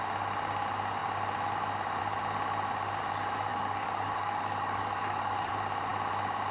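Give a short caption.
Film projector running: a steady mechanical whirr and rattle over a constant low hum.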